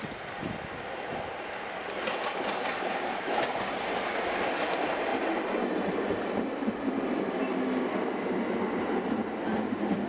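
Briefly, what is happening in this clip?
R46 subway train entering a station and slowing alongside the platform: a steady rumble of steel wheels on rail with repeated clicks over rail joints, and a motor whine that falls in pitch as it slows.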